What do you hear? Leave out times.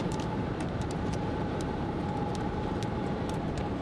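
Car driving, heard from inside the cabin: a steady engine hum and road noise.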